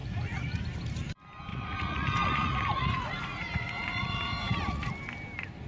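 Open-air background chatter, then after a sudden cut about one and a half seconds in, several voices hold long overlapping calls that trail off downward.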